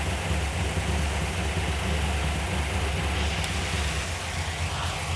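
Ford 312 Y-block V8 idling steadily with a low, even rumble.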